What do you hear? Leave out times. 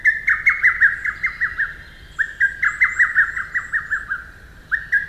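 Lesser cuckoo singing.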